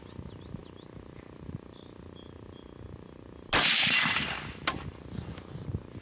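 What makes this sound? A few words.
rifle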